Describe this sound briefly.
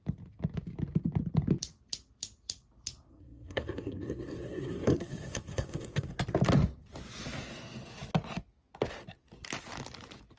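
Cardboard shipping box being opened by hand: tape tearing, flaps scraping and crinkling.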